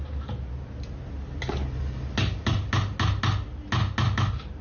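A hammer beating on a metal tube slipped over a ceiling fan motor's shaft, driving the new bearing home. There is one light tap, then about eight sharp metallic blows in quick succession about halfway through.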